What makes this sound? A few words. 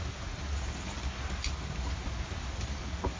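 chopsticks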